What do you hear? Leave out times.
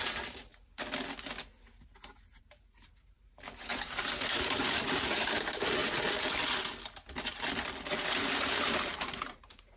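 Tissue paper crinkling and rustling as gloved hands fold it back inside a cardboard shoebox, in long loud stretches with quieter gaps between. The box and the sneaker are handled in between.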